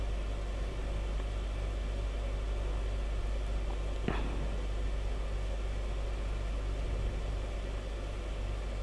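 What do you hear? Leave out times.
Steady background hum and hiss.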